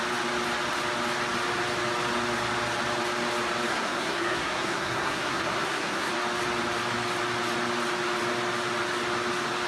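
Electric fan running steadily with a hum and a whoosh of moving air, over quick, evenly repeated squirts of a hand-pumped spray bottle wetting down a cloth.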